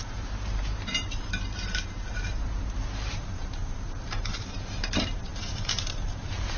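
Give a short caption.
Whole sea bream deep-frying in hot oil in a pan.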